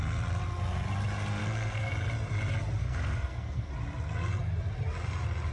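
Small racing tractor's engine running loud and steady under load as it drives up a dirt mound on a muddy track.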